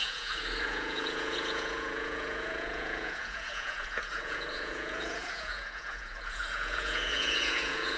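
Go-kart engine heard from the driver's seat, rising in pitch three times on the straights and dropping back into the corners, with tyres squealing in the turns.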